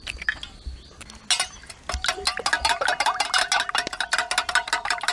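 A metal spoon beating eggs in a small stainless steel bowl: rapid, even clinking of spoon against bowl, about seven strikes a second, starting about one and a half seconds in, with the bowl ringing under the strikes. Before that, only a few faint taps.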